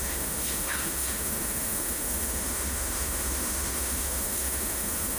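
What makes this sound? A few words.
hot pot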